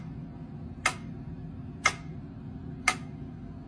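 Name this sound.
metronome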